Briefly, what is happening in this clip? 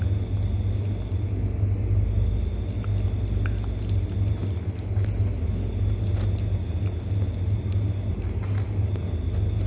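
A cat lapping raw egg yolk from a bowl, its tongue making faint wet clicks over a steady low rumble.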